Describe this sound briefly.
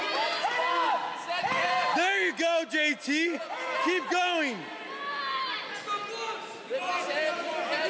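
Coaches and spectators shouting short calls at wrestlers in an echoing gym.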